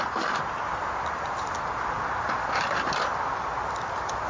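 Light clicks of .22 WMR cartridges being slid one at a time into the five-shot cylinder of a Standard Manufacturing Switch Gun mini revolver: two clicks near the start, two more about three seconds in and one near the end, over a steady hiss.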